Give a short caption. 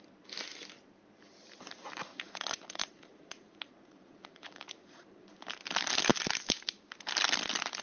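Clear plastic wrappers of packaged squishy toys crinkling as they are handled and pressed.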